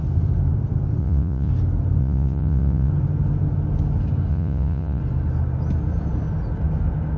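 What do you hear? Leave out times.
Car engine and road noise heard from inside the cabin.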